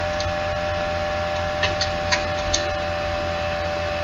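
A few faint computer keyboard keystrokes, single clicks spaced irregularly, over a steady low electrical hum.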